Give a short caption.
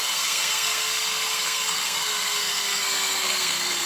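Electric angle grinder motor running through a knob-type speed controller, its pitch rising and falling as the knob is turned. It climbs slowly to a high speed and drops.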